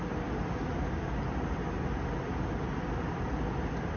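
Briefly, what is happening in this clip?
Steady cabin noise of an Airbus A320neo in flight: a low, even rush of airflow and engine hum heard inside the cabin.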